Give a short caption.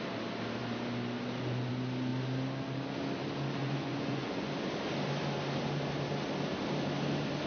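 Honda 90 four-stroke outboard motor running at speed, driving the boat on plane, over the rush of the wake and wind on the microphone.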